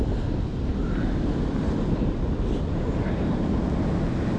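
Steady low rumble of wind buffeting the microphone, mixed with the wash of breaking surf.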